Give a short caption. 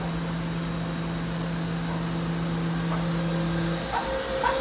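Fanuc Robodrill Mate drill-tap vertical machining center running.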